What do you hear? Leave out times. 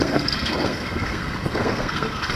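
Wind rushing over the microphone, mixed with the rumble of a bicycle's tyres rolling on a concrete bridge path, and a few sharp clicks from the bike.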